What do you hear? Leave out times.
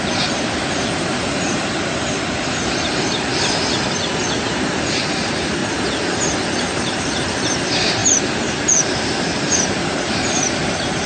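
Steady low outdoor rumble of pond ambience.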